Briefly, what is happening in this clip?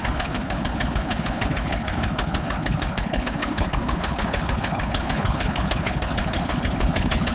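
Antique stationary engine running at a steady speed, with a fast, even beat of knocks.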